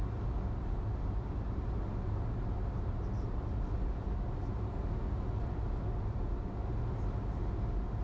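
Steady low rumble of road and engine noise heard inside a car cruising at freeway speed.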